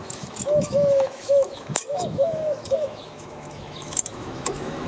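A pigeon cooing, a short run of low, pure notes in the first half, with a few sharp clicks from brake parts being handled.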